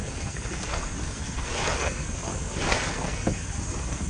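Steady low wind rumble on a kayak-mounted camera's microphone, with faint water lapping against the kayak hull now and then.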